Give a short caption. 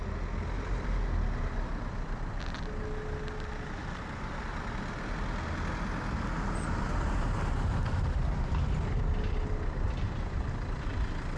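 Street traffic.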